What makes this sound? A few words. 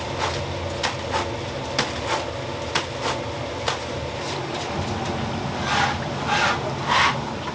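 kitchen utensils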